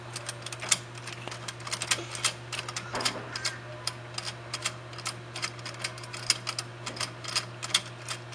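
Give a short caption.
Rapid, irregular clicking as the knob on the pool pump's metal clamp band is twisted and unscrewed by hand along its long threaded rod.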